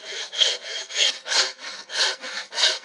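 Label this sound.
hand saw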